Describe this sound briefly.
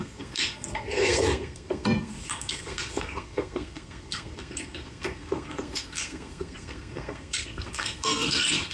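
Chopsticks and spoons clicking and scraping against ceramic bowls and a cooking pot during a meal.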